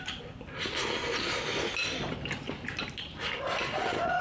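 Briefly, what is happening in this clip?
Soup being slurped from bowls, with chopsticks and a spoon clicking against the bowls and the pot.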